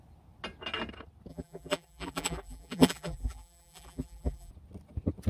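Wrench tightening a threaded air fitting into the high-pressure port of a twin air compressor: a string of irregular sharp clicks and clinks, the loudest about three seconds in.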